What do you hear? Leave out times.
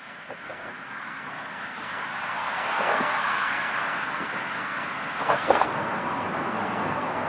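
Road traffic.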